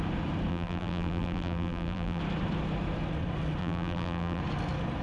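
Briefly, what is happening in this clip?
City road traffic heard from a moving vehicle.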